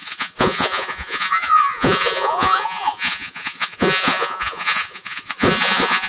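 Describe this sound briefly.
Consumer fireworks going off.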